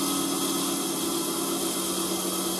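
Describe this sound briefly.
A steady machine hum with a light hiss.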